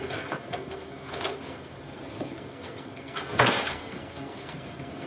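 Small metal clinks and jangles of stall tie hardware as cows are tied up at the feed trough, with one louder rattle about three and a half seconds in.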